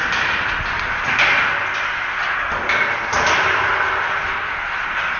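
Walnut sizing machine's perforated steel drum turning, walnuts rattling and tumbling inside with several sharper knocks, as nuts stuck in the drum's holes are pushed free by hand.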